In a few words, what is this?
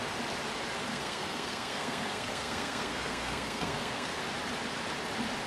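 rain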